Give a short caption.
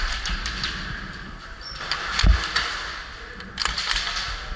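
Irregular knocks and thumps of a body-mounted action camera being jostled and rattling as the player moves.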